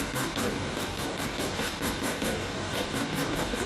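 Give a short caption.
A 4B graphite pencil shading on hot-pressed watercolour paper, a faint scratching made of rapid short back-and-forth strokes as the lead darkens a drawn area.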